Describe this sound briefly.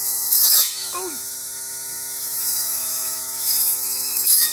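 Battery-powered weed eater with a cutting blade, its electric motor running with a steady whine.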